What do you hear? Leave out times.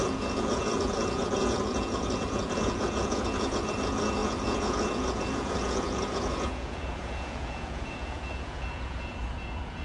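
BNSF diesel freight train approaching.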